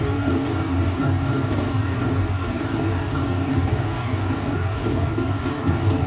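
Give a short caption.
A steady background hum runs throughout. Over it, a metal wire whisk clicks and taps lightly against a glass bowl while whisking thin pancake batter.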